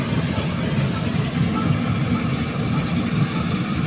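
Combine harvester running steadily as it cuts wheat: an even, low engine drone with no break.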